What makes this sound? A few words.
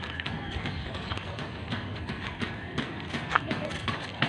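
footsteps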